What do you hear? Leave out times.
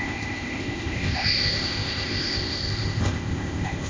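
Steady low hum of supermarket machinery.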